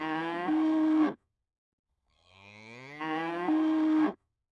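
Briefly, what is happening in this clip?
A cow mooing.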